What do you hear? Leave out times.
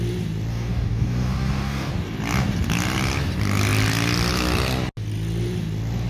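Small off-road engines, a four-wheeler and a dirt bike, running and revving. The sound breaks off and changes abruptly several times.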